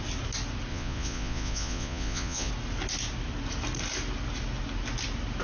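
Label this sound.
card sleeve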